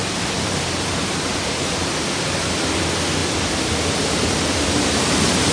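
Steady rushing of Bridal Veil Falls and its creek, growing slowly louder.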